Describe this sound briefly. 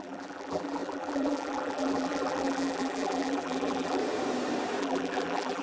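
Keihan electric train running into the station.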